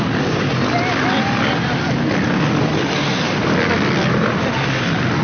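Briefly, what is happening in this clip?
Loud, steady outdoor stadium ambience: an even wash of noise with indistinct voices mixed in.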